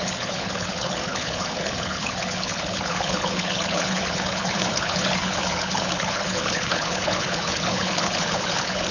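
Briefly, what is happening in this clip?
Water trickling and splashing steadily as it spills from bowl to bowl down a copper-bowl cascade fountain and falls into the basin.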